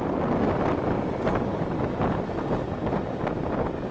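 Loud wind buffeting the microphone while riding on a moving motorbike, with the bike running underneath.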